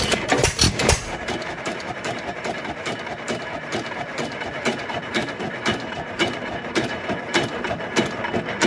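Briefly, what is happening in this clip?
1923 Fairbanks Morse 3 hp Z single-cylinder hit-and-miss engine running.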